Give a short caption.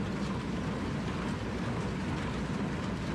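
A New Idea two-row corn picker working through standing corn.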